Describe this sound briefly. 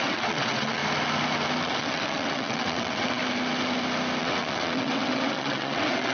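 Supercharged Pro Mod drag car engine running loudly.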